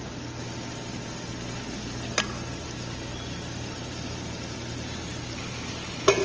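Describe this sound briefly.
Shredded chicken sizzling in hot oil in a wok, with a metal slotted spatula scraping and knocking against the pan as it is stirred.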